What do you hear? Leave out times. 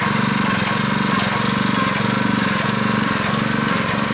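Airlessco Sure Stripe 3650 airless line striper running: its small gasoline engine and paint pump run steadily with a rapid rhythmic pulsing. A high hiss comes and goes as it stripes, and the sound cuts out abruptly for an instant a few times.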